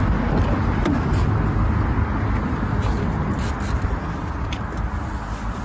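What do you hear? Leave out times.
A car door being opened.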